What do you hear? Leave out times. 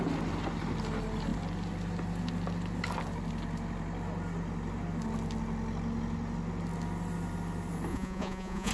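Case 770 backhoe loader's diesel engine running steadily while its backhoe bucket digs into stony soil and swings over to load a tractor trolley.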